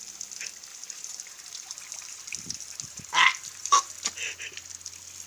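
A stream of water spraying down onto a person and splashing into a tub of water, a steady hiss. A little past the middle come two short loud splutters, about half a second apart, as she sputters with her mouth open under the spray.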